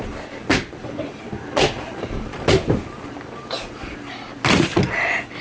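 Four sharp knocks and thumps spread over a few seconds as a child flips and lands on a bed.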